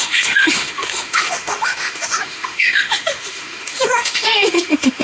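A child giggling and making short, high-pitched vocal sounds, one sliding down in pitch near the end, over light taps and scrapes of a ballpoint pen on paper.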